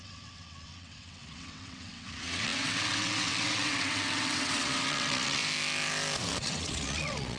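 Formula offroad buggy engines idling on the start line, then revving up and launching at full throttle about two and a half seconds in, loud and hard-running for several seconds. The sound cuts off suddenly near the end and gives way to other racing engines whose pitch sweeps up and down.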